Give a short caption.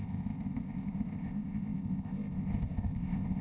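Rigid inflatable boat running fast over the sea: a steady engine drone under loud rushing wind and water noise.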